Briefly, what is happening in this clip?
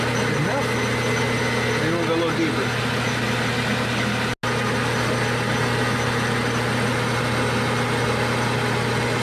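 Metal lathe running steadily with an even motor hum while its cutting tool turns a recess into the face of a spinning metal workpiece.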